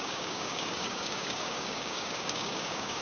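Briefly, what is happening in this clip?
Steady rain falling: an even, unbroken hiss of many drops hitting surfaces, with fine scattered drop ticks through it.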